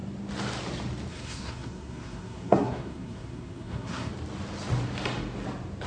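Cardboard packaging being handled, rustling and scraping, with one sharp knock about two and a half seconds in.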